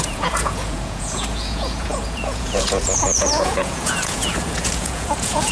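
Domestic chickens clucking, with a burst of short clucks about two and a half seconds in, along with scattered high chirps and a few sharp clicks.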